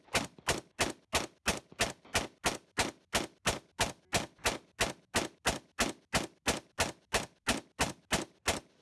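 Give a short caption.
AR-15 rifle with a Rosco Purebred barrel firing 5.56 mm PMC X-TAC 55-grain rounds.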